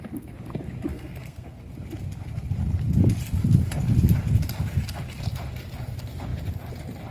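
Hoofbeats of a horse moving on a soft dirt arena as it circles on a lunge line, louder as it passes close by in the middle.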